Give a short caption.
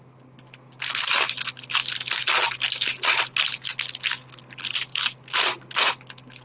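Plastic layers of a Witeden 3x3x9 cuboid puzzle being turned rapidly by hand.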